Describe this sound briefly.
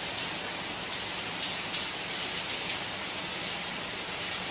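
Steady rain, a dense, even hiss with faint ticks of individual drops, unchanging throughout.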